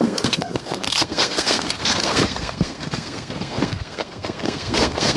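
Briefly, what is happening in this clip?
Microphone handling noise.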